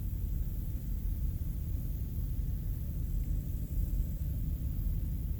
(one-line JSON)
{"title": "Nieuw Namen, Netherlands - Verdronken Land van Saeftinghe", "date": "2018-08-04 11:30:00", "description": "Locust singing on the high grass of the Saeftinghe polder. A big container from Hamburg Süd is passing on the schelde river.", "latitude": "51.35", "longitude": "4.23", "altitude": "7", "timezone": "GMT+1"}